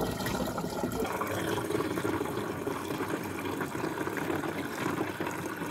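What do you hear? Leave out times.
Water mixed with copper fungicide pouring from a plastic bucket into the tank of a plastic hand pressure sprayer.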